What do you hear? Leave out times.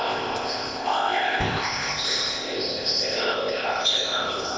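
A basketball being dribbled on a hardwood gym floor during play, with short high squeaks and players' voices, all echoing in a large gym.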